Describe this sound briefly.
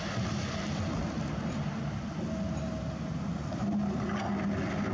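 Diesel engines of a Kobelco SK200 excavator and an Isuzu Elf dump truck running steadily while the excavator loads soil into the truck bed. A few stretches of louder rushing noise come as bucketloads are dumped onto the heap.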